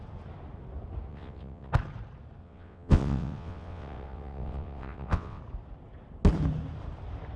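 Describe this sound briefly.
Aerial firework shells bursting in a display.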